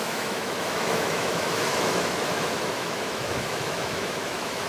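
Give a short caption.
Ocean surf breaking on a rocky shore after a storm.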